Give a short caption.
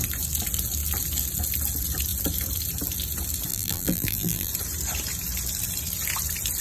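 Water from a garden hose running steadily into the outboard motor's cooling-water hookup, a constant gushing rush with a few faint clicks and knocks.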